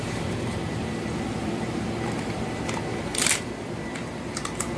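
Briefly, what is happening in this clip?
German Shepherd puppy chewing a dried pig ear: scattered sharp crunches and clicks.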